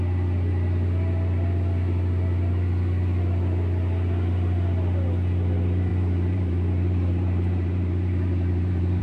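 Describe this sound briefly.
Steady, loud low drone of a ship's diesel engine running at constant speed, its pitch unchanging.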